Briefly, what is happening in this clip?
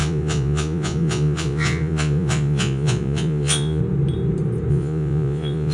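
Hand hammer striking a freshly cast cluster of cast-iron engine sleeves, knocking them off the runner.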